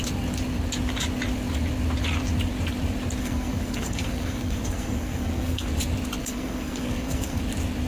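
Scattered light clicks and crackles of eating at a table: shrimp shells being peeled by hand and chopsticks tapping in a bowl, over a steady low hum.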